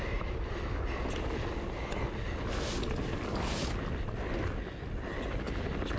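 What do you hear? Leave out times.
Fast downhill mountain-bike descent heard on an action camera: steady wind buffeting the microphone over tyres running on loose dirt and gravel and the bike rattling, with a few sharper knocks from hits on the trail.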